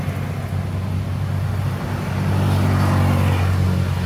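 A motor vehicle's engine running steadily, growing louder about two and a half seconds in and easing off near the end, as a vehicle passes by.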